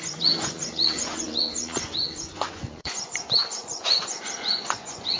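A small songbird singing a fast, repeated high-pitched phrase, the same short figure over and over, over a faint low background hum.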